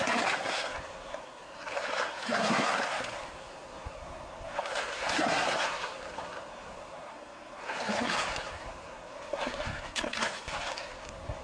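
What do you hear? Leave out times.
Wading footsteps in lake water, each step dragged sideways to make a swirling slosh, imitating a cow moose moving through deeper water.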